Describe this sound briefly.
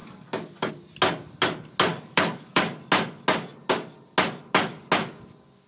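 Scattered knocks.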